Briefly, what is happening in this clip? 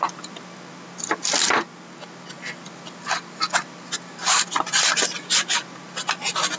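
Stiff cardboard trading-card box being handled and opened, lid and inner box sliding out: scattered light scrapes, taps and rustles.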